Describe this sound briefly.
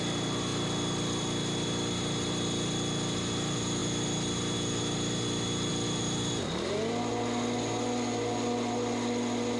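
Commercial stand-on mower's engine running with the blades cutting.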